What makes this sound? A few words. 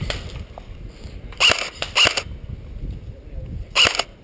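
airsoft gun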